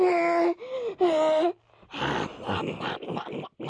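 A child's voice making pretend eating noises for a stuffed toy: two held, even-pitched hums with a short higher one between them, then about two seconds of rough, breathy sounds.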